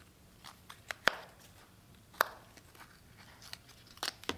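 Scattered small clicks and taps of a rusty drum-brake wheel cylinder being handled on a steel workbench while its rubber dust boot is pried off with a pick, with two sharper clicks about a second and two and a half seconds in.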